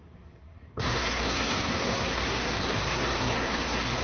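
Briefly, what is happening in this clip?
A loud, steady rushing noise like static.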